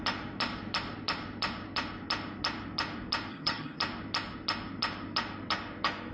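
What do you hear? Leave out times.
Nd:YAG laser handpiece firing pulses on facial skin.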